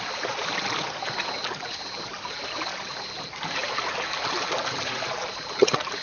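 Small sea waves lapping and trickling against a rocky shore, steady and gentle, with a couple of small clicks or splashes near the end.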